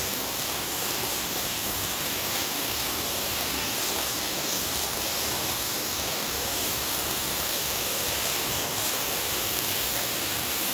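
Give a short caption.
Steady rushing of a waterfall and the whitewater stream tumbling over rocks at its foot.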